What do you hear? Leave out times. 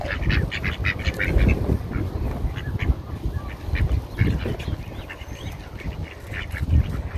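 Mallard ducks and Canada geese calling around a flock of goslings.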